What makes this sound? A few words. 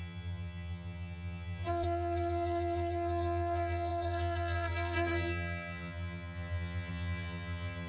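locomotive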